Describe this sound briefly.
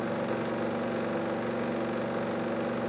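Noisy soundtrack of a handmade 16mm film playing through the projector.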